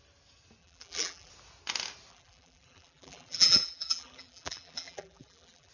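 Metal hose fittings and hand tools clinking and knocking as they are handled while a clear wire-reinforced hose is fitted onto a metal swivel: a run of separate short clinks, some ringing briefly, the loudest about three and a half seconds in.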